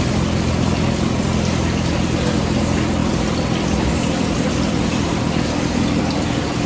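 A steady low mechanical hum with a faint hiss over it, unchanging throughout.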